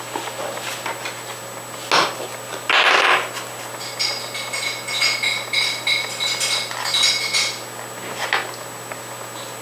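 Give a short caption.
Paper being handled and pressed by hand, with scattered sharp clicks and taps.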